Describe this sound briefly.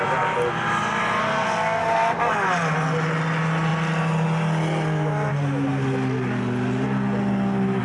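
Several folkrace cars racing on a wet tarmac track, their engines revving hard at different pitches that rise and fall as they accelerate, lift and shift gear, with tyres squealing and skidding through the bends.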